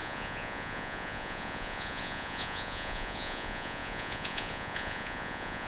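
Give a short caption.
Birds chirping in short, scattered calls over a steady outdoor background hiss.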